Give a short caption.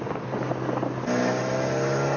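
Turbocharged 2.0 four-cylinder of a MK4 VW Jetta, breathing through a 3-inch turbo-back exhaust with two small race mufflers. It runs at a steady deep idle.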